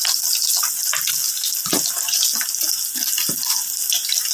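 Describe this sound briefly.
Slices of Spam frying in hot oil in a pan: a steady crackling sizzle full of small pops.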